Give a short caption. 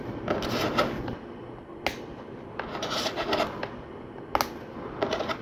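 Small black plastic LEGO tread links clicking together one by one.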